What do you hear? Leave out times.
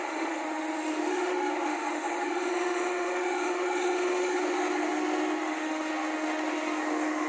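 New Holland 8060 combine harvester running close by as it harvests rice: a steady mechanical clatter and hum from its engine and working parts.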